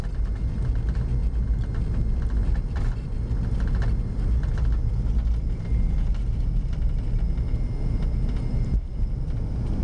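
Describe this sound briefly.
Aircraft cabin noise heard from a window seat: a steady, low rumble of engines and airflow.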